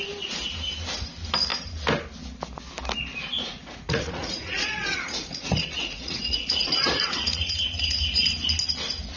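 A cat meows once, about four and a half seconds in, among scattered light knocks and rustles from a cat pouncing at a wand toy on a bedsheet.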